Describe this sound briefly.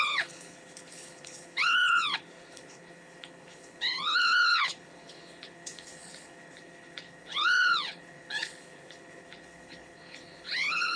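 A week-old newborn kitten mewing.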